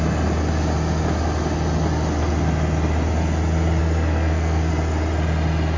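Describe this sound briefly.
Turbocharged diesel engine of a track loader running steadily while it works clearing ground.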